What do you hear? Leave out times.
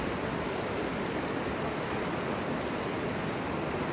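Mountain river flowing: a steady, even rush of water with no breaks or changes.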